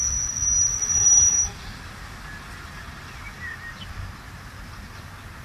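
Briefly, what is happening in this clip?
A Eurocopter EC135 rescue helicopter on the ground with its rotor turning, giving a low, even rumble.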